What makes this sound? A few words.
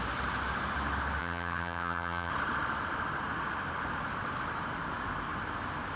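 fire engine siren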